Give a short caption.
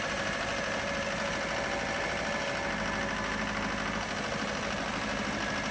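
Pasquali 996E tractor's engine running steadily while the tractor drives along a paved road.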